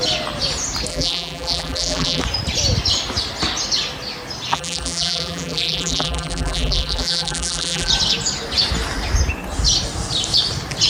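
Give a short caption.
Small birds chirping and singing in the trees, many short high calls.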